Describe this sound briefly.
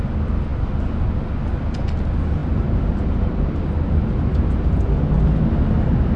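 Street ambience of road traffic noise and a low rumble.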